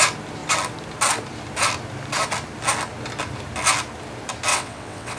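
Dial of a Legrand QT31 analog timer being turned forward by hand with a screwdriver, giving short rasping clicks at about two a second as the clock dial is advanced.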